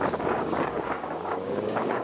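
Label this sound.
car engine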